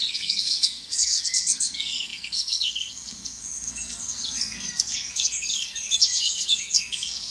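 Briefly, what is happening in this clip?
Dense chorus of small songbirds chirping and twittering continuously, many short high calls overlapping.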